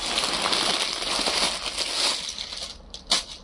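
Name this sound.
plastic packaging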